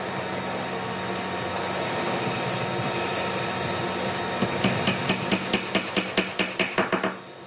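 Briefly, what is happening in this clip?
Repeated bursts of quick hammer strikes on wood, several blows at a time.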